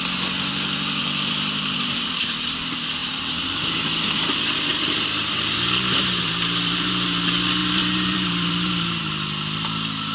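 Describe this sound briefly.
Rock crawler buggy's engine revving up and down in repeated waves under load while it climbs a steep rock ledge, over a steady hiss.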